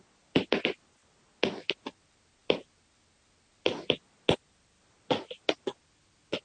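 Stylus tip tapping and clicking on an iPad's glass screen while writing by hand: about a dozen faint, short clicks at an irregular pace, some in quick pairs.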